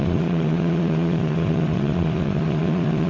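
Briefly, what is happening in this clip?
Steady mechanical hum with a strong low drone and several fainter steady tones above it, unchanging in level.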